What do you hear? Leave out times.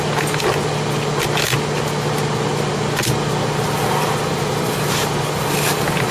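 A steady low hum over faint hiss, with several short sharp clicks scattered through it.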